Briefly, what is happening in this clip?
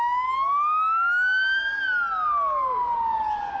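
A crowd shouting and cheering.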